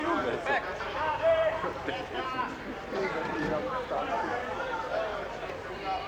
Siena SI, Italien - Anniversario della Liberazione - Assembly and start of a run
Menschen sind versammelt, es ist Feiertag „Tag der Befreiung Italiens vom Faschismus“ - es ist der Beginn eines Laufes: der Pistolenschuss. / people are gathered, it is a holiday - it is the beginning of a run: the gun shot. Sony Walkman cassette recording, digitalized.
Siena SI, Italy